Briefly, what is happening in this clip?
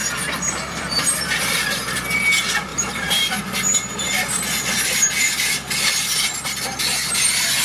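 Komatsu D41PX crawler bulldozer's diesel engine running steadily while it pushes and spreads dirt and gravel.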